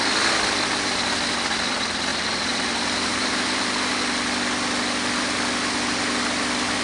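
BushCat light aircraft's piston engine catching just as it starts, then running steadily at idle with its propeller turning, on its first-ever start.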